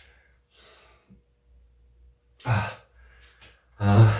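A man breathing out audibly, with two short voiced sighs, the second louder: winded after a hard exercise set.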